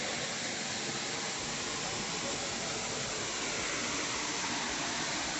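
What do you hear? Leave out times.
Steady rush of a small waterfall pouring into a rock pool: an even hiss of falling and splashing water.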